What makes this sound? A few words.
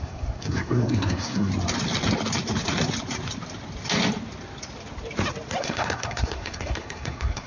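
pigeon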